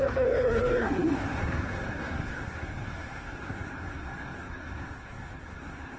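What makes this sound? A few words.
motorcycle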